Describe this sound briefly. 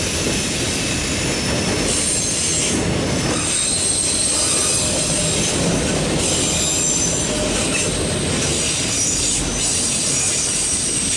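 Freight train's autorack cars rolling steadily past at close range: continuous rumble and clatter of steel wheels on rail.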